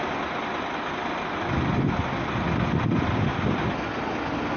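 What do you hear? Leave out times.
Road traffic on a town street: a steady hum of cars.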